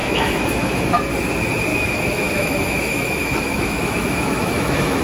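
Metro-North M8 electric multiple-unit train moving past at close range: a steady rumble of wheels and running gear with a steady high whine over it.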